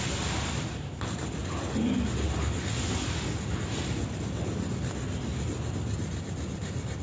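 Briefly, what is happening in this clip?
Pencil shading back and forth over paper: a faint, steady scratchy rubbing, broken off briefly a few times.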